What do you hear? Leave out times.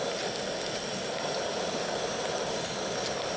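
Portable gas camp stove burner running steadily under a nonstick frying pan as corn tortillas heat, with a few light clicks of a plastic spatula against the pan.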